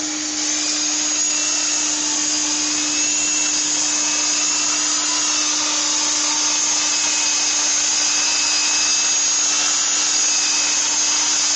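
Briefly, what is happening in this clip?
Handheld wall sander with a diamond cup disc grinding a concrete wall, run together with its dust extractor: a loud, continuous grinding noise with high motor whines that waver slightly in pitch.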